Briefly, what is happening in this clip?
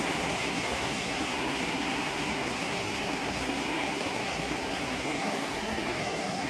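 Waterfall rushing steadily, several streams of water pouring down a rock cliff into a river below.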